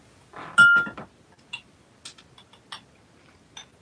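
A drinking glass clinks once about a second in, ringing briefly, followed by a few faint ticks.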